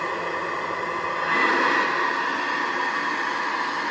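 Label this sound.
vacuum cleaner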